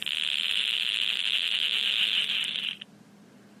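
Aluminium-foil brushes of a homemade electrostatic motor rattling rapidly against the aluminium-tape elements of its spinning rotor. The rattle is fast and even, starts abruptly, and cuts off suddenly after about three seconds as the motor is stopped.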